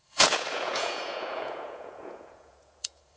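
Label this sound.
pistol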